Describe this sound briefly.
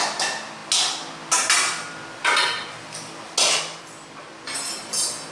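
A metal spoon or ladle clanking against stainless-steel pots and pans.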